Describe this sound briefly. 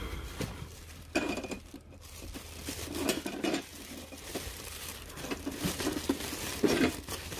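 Clear plastic bag crinkling and rustling as it is handled and pulled over a tractor seat. Several sharper crackles and knocks stand out along the way.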